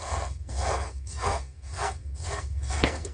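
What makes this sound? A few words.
broom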